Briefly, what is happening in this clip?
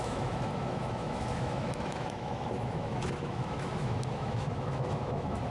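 Steady running rumble of the Hokutosei sleeper train's coach on the move, heard from inside its corridor, with a few sharp clicks scattered through it.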